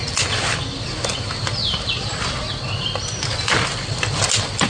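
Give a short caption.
Outdoor ambience.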